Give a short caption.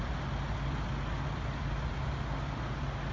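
A motor vehicle engine idling steadily, a low hum with a constant pitch.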